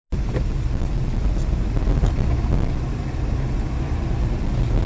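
Steady deep rumble of a car driving, its engine and tyres heard from inside the cabin by a dashboard camera. It starts abruptly after a moment of dead silence.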